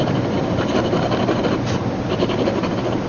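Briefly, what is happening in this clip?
Fountain pen nib scratching across sketchbook paper in quick short strokes and scribbles, from an Amazon Basics fountain pen whose nib its user calls a bit scratchy.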